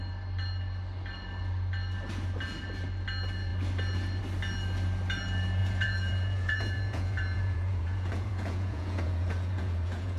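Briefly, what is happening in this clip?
MBTA commuter rail train approaching and passing.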